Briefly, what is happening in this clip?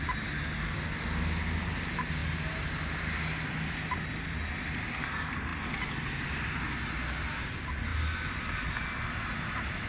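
City street traffic: steady road noise of cars passing.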